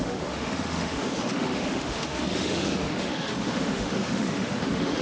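Steady low rumble of an engine idling nearby.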